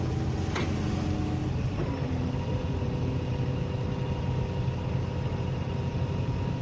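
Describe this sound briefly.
A rollback tow truck's engine running under load while the hydraulics drive the Jerr-Dan bed, with a steady whine over the engine.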